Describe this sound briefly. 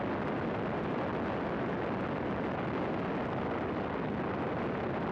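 Zenith STOL light aircraft in low flight: a steady, loud rush of wind and engine-propeller noise, buffeting a camera mounted under the wing. The level holds even throughout.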